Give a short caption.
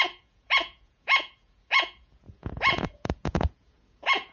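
Sugar glider barking.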